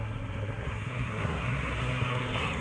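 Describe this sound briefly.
A motorcycle running steadily at cruising speed: an even engine drone with road noise.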